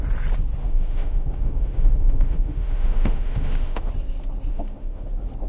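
2016 Subaru Forester's 2.5-litre boxer four-cylinder running at low revs as the car backs slowly over gravel, with a few sharp clicks.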